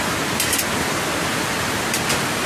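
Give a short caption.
Steady hiss of rain falling.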